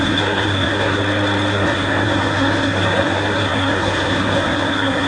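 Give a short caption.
Metal lathe running with its cutting tool facing a cast-iron brake disc on the faceplate: a steady hum with a constant high whine over the noise of the cut.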